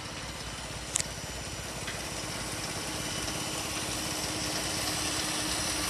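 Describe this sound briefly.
Dodge Durango's 3.6-litre Pentastar V6 idling steadily with the hood open.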